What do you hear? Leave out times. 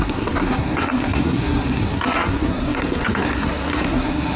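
Wind noise and road rumble from a bicycle-mounted camera while riding, with scattered sharp clicks and rattles.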